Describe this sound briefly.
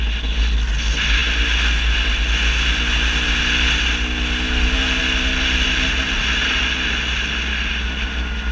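KTM 250 EXC two-stroke dirt bike engine running while riding a dirt road, under heavy wind rumble on the microphone.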